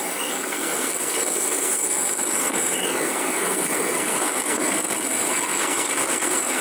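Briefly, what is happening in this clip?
Passenger train rolling slowly, heard from a carriage window: a steady rumble that grows a little louder.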